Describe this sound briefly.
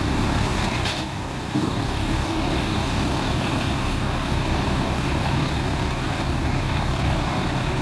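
Diesel tractor engines running steadily under load as the tractors work an implement through a flooded, muddy paddy field.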